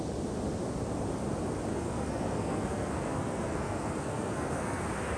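Ocean surf breaking and washing up over a coarse pebble beach, a steady loud rush. The hiss swells brighter over the last few seconds as a wave runs up the shore.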